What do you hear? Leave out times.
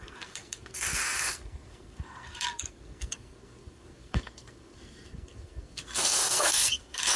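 Aerosol spray-paint can spraying in several hissing bursts.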